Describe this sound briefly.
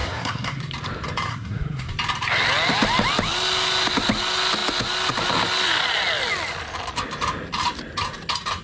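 KEELAT 8-inch cordless electric mini chainsaw running in bursts, cutting tree branches; its motor whine speeds up and slows down several times.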